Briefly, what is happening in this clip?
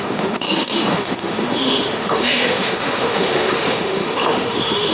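Hot oil sizzling in a karahi as fried lentil fritters are lifted out with a perforated metal slotted spoon, which clinks against the pan and the bowl several times.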